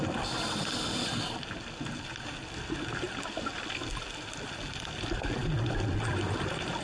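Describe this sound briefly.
Scuba regulator breathing underwater: three hissing inhalations alternating with bubbly exhalations, over a steady wash of water against the camera housing.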